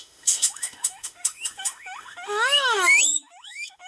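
Guinea pigs squeaking in their cage: quick clicks and short chirping squeaks at first, then a louder call that rises and falls, with sharp upward squeaks about two-thirds of the way in.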